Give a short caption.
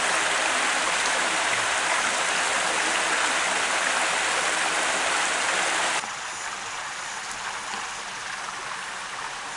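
Rocky mountain stream running, a steady rush of water.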